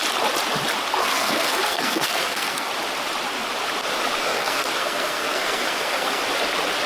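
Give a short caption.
Shallow stream running over rocks, with repeated splashing of hands and feet moving through the water.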